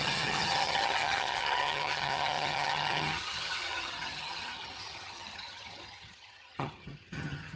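Corded jigsaw cutting 16 mm plywood, its motor running steadily for about three and a half seconds, then switched off and winding down. A few short knocks near the end as the saw is set down on the plywood.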